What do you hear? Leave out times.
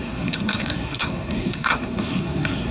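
Handling noise of a plastic Lego truck: scattered clicks and knocks.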